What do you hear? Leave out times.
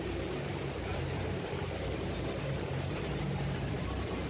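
Motorboat engine running steadily at cruising speed, a low even drone, under the loud rush of the churning wake and spray.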